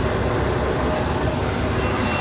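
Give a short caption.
Concrete mixer truck running, heard up close at its hopper: a steady, loud mechanical noise of the engine and the turning drum as it unloads concrete.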